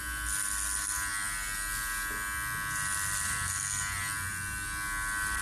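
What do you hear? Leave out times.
Battery-powered Powertec TR-1700 hair clipper with a No. 3 guard running steadily.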